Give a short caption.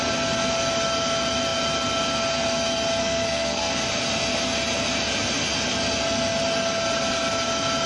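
Okuma MU-500 five-axis CNC machining center milling a metal part: a steady high whine from the spindle and cutter over a constant hiss, with some fainter upper tones fading in and out as the tool and table move.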